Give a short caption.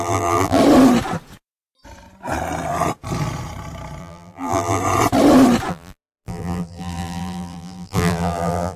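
Tiger roaring again and again in a string of deep roars with short breaks between them.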